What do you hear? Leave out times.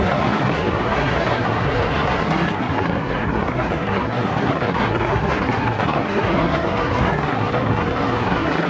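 Wind buffeting the microphone aboard a boat under way: a steady loud rush.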